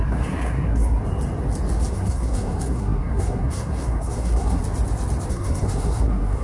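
Wet hands squeezing and pressing soft minced-chicken kebab mixture, a run of small irregular squelching ticks over a steady low rumble.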